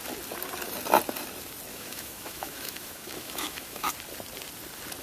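A few faint, sparse clicks and knocks over a quiet background, the sharpest about a second in and two softer ones around three and a half seconds in.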